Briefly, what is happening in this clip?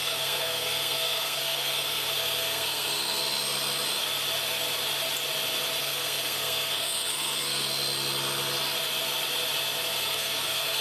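Clarkson Mark II tool and cutter grinder running steadily with a constant whine, as an end mill is passed back and forth across the grinding wheel.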